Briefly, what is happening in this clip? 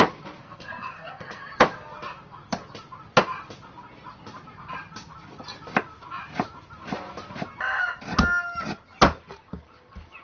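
Cleaver chopping lemongrass on a thick wooden chopping board.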